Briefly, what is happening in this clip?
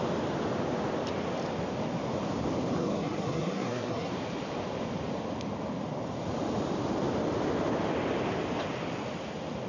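Sea surf breaking and washing up on a beach, swelling and easing with each wave.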